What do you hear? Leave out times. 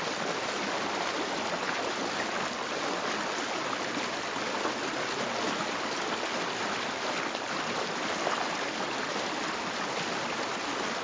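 Steady rushing of a flowing stream, an even wash of running water with no breaks or changes.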